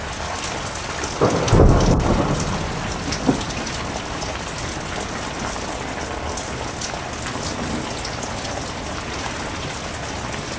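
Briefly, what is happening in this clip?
Heavy rain falling steadily.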